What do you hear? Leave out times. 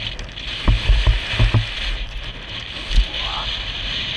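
Mountain bike riding fast down a dirt trail, heard from a helmet camera: a steady high rush of tyre and wind noise, broken by several heavy thumps as the bike hits bumps and jump landings.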